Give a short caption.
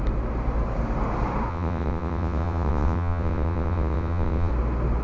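Steady engine and tyre-on-road noise inside a moving car's cabin, picked up by a dashboard camera.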